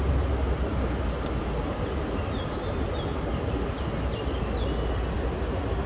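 Steady rushing of a river, with a bird chirping repeatedly from about two and a half seconds in.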